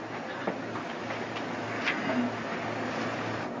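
Overhead projector's cooling fan running with a steady whir and a low mains hum, picked up close to the microphone, with a couple of faint clicks.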